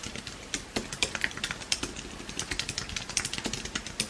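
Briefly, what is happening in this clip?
Fast, continuous typing on a low-profile computer keyboard.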